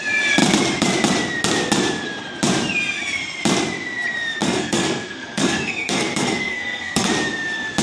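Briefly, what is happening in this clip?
Fireworks barrage: a fast, irregular string of sharp bangs and crackles.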